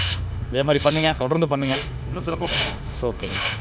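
Metal ladle scraping and stirring in a large iron frying pan, repeated rasping strokes about once a second.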